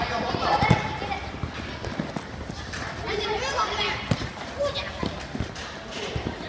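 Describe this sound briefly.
Voices of children and onlookers calling out during a futsal game, with a few sharp thuds of the ball being kicked.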